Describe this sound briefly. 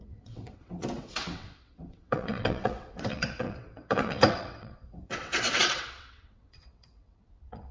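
Irregular clicks, knocks and scrapes of metal parts being handled as a chrome handle is fitted onto the brass cartridge spindle of a concealed thermostatic shower valve. The sounds come in bursts.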